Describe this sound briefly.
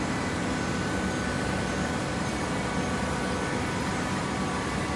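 Horizontal hydraulic baler running with a steady mechanical hum and whine.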